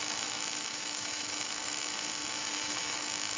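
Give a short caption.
MIG welding arc of an automatic pipe-welding tractor laying a weld on a steel pipe.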